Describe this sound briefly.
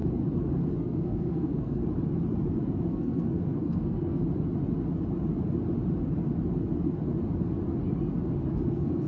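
Cabin noise of a Boeing 737-800 in flight, heard from a window seat over the wing: its CFM56-7B jet engines and the airflow make a steady low rumble that does not change.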